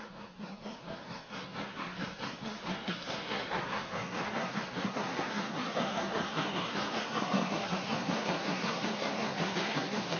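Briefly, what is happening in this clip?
Class 52 2-10-0 steam locomotive working, its exhaust beats chuffing in a steady rhythm.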